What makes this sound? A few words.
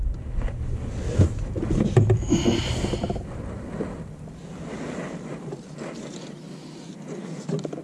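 boat hull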